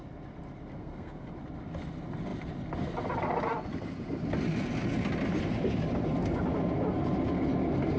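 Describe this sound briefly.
EMD F3A diesel locomotive's 567 engine running as the unit moves at low speed, growing steadily louder as it draws close.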